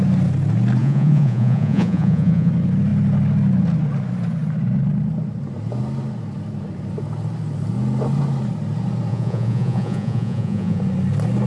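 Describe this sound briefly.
Off-road 4x4 engine revving up and down again and again.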